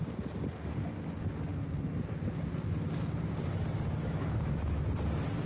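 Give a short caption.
Wind buffeting the microphone over small waves splashing against seawall rocks, with a low steady hum underneath.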